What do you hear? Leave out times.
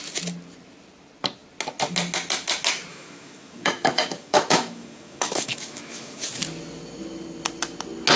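Parts of a Kompresso hand-pressed espresso maker being handled and fitted together: light clicks, knocks and short scrapes of plastic and metal.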